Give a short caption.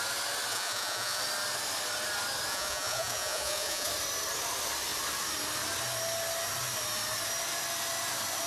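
Electric motors and propellers of a small quadcopter drone.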